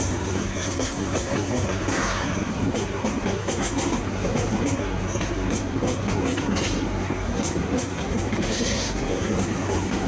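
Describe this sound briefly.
Regional passenger trains rolling slowly through the station tracks.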